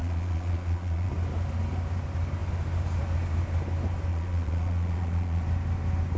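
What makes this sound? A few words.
car engine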